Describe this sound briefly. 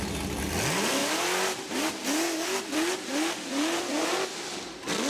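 Rock bouncer's engine revved hard again and again as the buggy claws up a rocky hill.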